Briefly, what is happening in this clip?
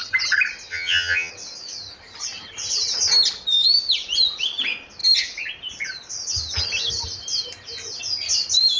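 A flock of small finch-like aviary birds chirping and twittering, many short high calls overlapping almost without a break, thinning briefly a couple of times.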